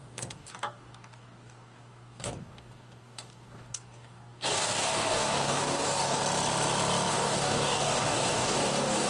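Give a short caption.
Cordless jigsaw cutting through a twin-wall polycarbonate greenhouse panel. A few light clicks and knocks come first.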